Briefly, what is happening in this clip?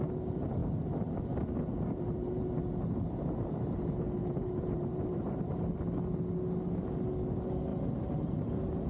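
Benelli 502C's parallel-twin engine running at a steady cruising speed on the move, its note holding nearly even, with wind rush over the microphone.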